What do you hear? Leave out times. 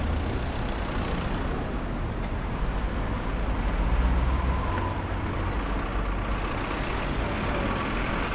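Street traffic: vehicle engines and road noise with a steady low rumble.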